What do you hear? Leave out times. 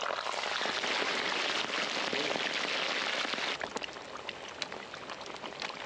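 Whole menpachi (soldierfish) dropped into hot oil in a wok and deep-frying.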